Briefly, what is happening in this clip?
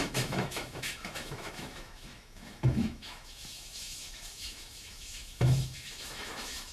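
A few scattered knocks and thumps.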